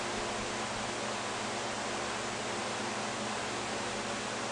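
Several electric shop fans running: a steady rush of moving air with a faint low hum underneath.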